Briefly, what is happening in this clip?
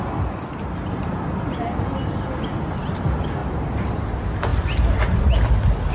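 Outdoor ambience: a steady, high-pitched insect drone.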